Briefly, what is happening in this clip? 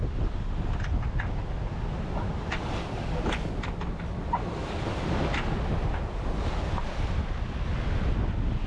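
Wind buffeting the microphone over the rush and splash of water along a sailboat's hull as it moves under sail.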